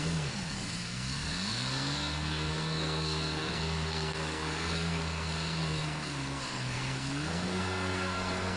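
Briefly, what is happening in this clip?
Stand-up jet ski engine running hard, its pitch rising and falling as the throttle is worked.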